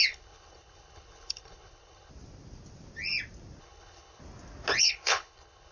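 Pet cockatiel screams: one short call at the start, another about two and a half seconds in, and two more close together about four and a half seconds in, each pitch rising then falling.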